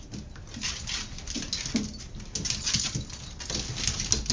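Dogs scratching and pawing at a door, their claws clattering on it and rattling the mini blinds in quick, scrappy bursts, with a few faint whimpers.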